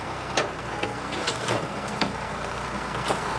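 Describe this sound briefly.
Ford 555 backhoe's engine running steadily while the bucket and thumb work brush.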